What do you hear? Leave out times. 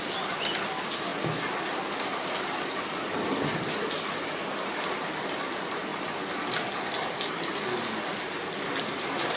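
Heavy rain falling steadily: a dense, even hiss peppered with frequent sharp taps of drops striking nearby surfaces.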